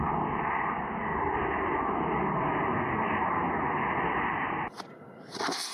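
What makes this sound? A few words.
rocket motor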